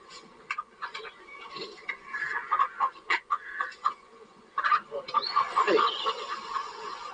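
Men laughing in repeated short bursts.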